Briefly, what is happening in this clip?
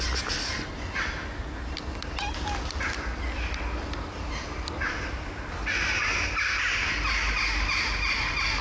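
Birds calling: short harsh calls repeated at irregular intervals.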